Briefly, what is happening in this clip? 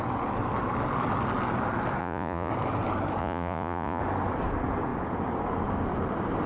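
City street traffic.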